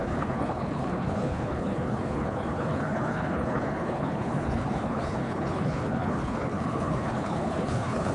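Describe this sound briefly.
Steady low rumble and hiss of outdoor ambience, with faint high chirps scattered through.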